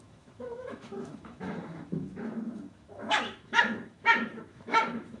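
Lhasa Apso dogs play-fighting: softer growling at first, then a run of about five sharp barks roughly half a second apart in the second half.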